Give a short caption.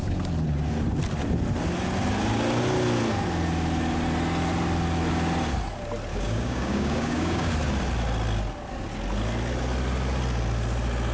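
Toyota Land Cruiser Prado 120's engine driving the SUV through deep sand, heard from inside the cabin. It runs loud and steady, with the revs rising and falling several times and two brief dips in between.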